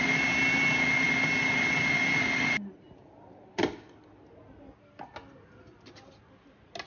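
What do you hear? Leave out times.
Food processor motor running at speed with a steady high whine, chopping boiled chicken, peas and herbs.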